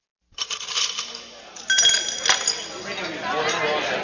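Bar-room ambience: glasses clinking and ringing, starting about half a second in, then a crowd of voices chattering from about three seconds in.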